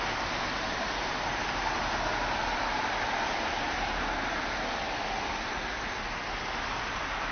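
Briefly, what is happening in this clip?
Steady road traffic noise: vehicles running and passing, with no single event standing out.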